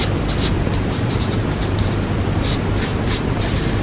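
Fingertips rubbing dried masking fluid off watercolour paper to uncover the white lines beneath: a faint series of short, scratchy rubs at irregular intervals.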